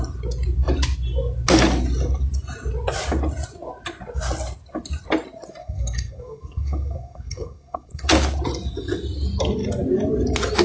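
Plastic clicks and knocks of automotive relays being pulled from and pushed into the sockets of an under-hood relay box, with a low steady hum underneath. The transmission relay is being moved into the ASD relay socket to test a suspected faulty ASD relay. The sharpest clicks come about 1.5 s in and again near the end.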